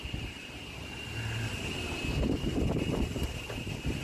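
Golf cart driving over paving, with a rumble that grows louder after about two seconds and a steady high whine throughout.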